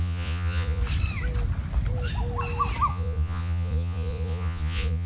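Birds and other wild animals calling. A short, low note of one pitch repeats about twice a second, with higher chirps and falling whistles over it, above a steady low rumble.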